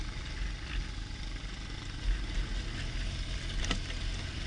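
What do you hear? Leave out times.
BMW R1200GS Adventure's flat-twin boxer engine running as the bike rides along a rough dirt track, with wind rumbling on the microphone.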